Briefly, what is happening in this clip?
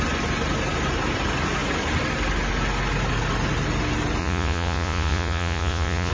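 Diesel engine of a 2023 Mitsubishi Strada pickup idling steadily, a low even rumble with a regular pulse.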